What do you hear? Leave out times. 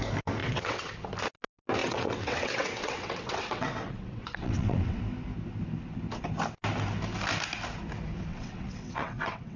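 Clear plastic blister packaging crackling and rustling, with irregular clicks and knocks of plastic robot toy parts being handled.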